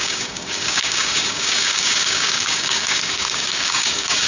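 Clear plastic packaging crinkling and rustling as it is handled, with a few sharp crackles.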